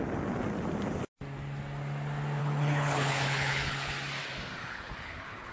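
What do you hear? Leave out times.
Wind rushing over the microphone while riding.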